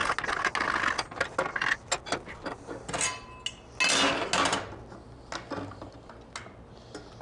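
Aluminium bar stock and a speed square being handled on a perforated steel fixture table: metal sliding and scraping for about two seconds, then scattered clinks and taps, with one louder clatter about four seconds in.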